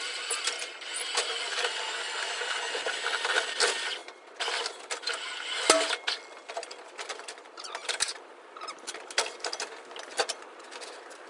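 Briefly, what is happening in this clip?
Scraping, knocks and scattered clicks as a tall air-compressor tank is rocked and walked across a wooden trailer deck. It opens with a heavy thump.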